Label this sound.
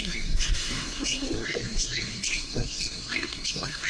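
birds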